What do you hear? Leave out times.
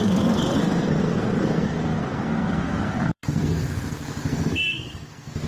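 Honda CBR1000RR Fireblade's inline-four engine through an SC Project aftermarket exhaust, ridden in traffic, its pitch rising and falling repeatedly as it revs up and changes gear. After a cut, it runs more steadily, with a brief high beep.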